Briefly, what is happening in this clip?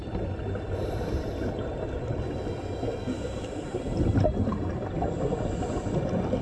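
Scuba divers underwater.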